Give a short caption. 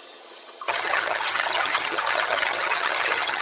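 Nature ambience that changes abruptly several times.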